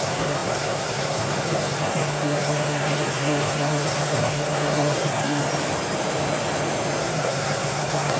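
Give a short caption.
Inside the cabin of a Boeing 747-400 descending on approach: the steady rush of airflow and the GE CF6-80C2 turbofans.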